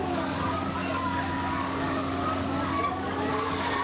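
Fairground thrill ride in motion, its machinery giving a steady low hum, with a mix of unclear voices and drawn-out shouts from riders and onlookers over it.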